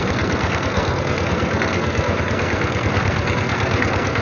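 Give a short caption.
Inboard engine of a wooden motorboat running steadily under way, a fast, even chugging with the rush of water around the hull.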